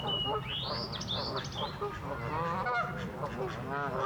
Soundscapes > Nature
A morning recording at Wolseley Nature Reserve, Staffordshire. Zoom H6 Studio, Mono. XY Mics.